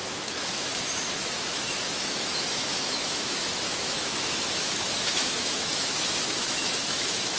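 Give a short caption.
Nature ambience of steady light rain: an even hiss with scattered small drip-like ticks.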